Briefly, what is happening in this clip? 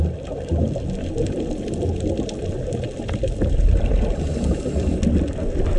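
Scuba diver breathing through a regulator, heard underwater.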